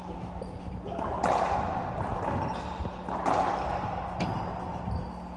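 Racquetball rally in an enclosed court: two hard ball strikes ring and echo off the walls about two seconds apart, between lighter knocks of the ball and short sneaker squeaks on the hardwood floor. A steady low electrical hum runs underneath.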